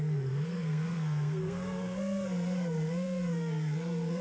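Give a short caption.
FPV quadcopter's brushless motors and propellers whining in flight, the pitch wavering up and down with the throttle.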